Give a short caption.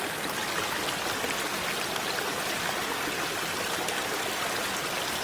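Shallow river running over stones and small rapids.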